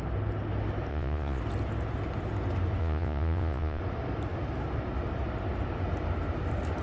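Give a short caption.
Steady low rumble of the Hanseatic Inspiration's diesel engines as the cruise ship passes.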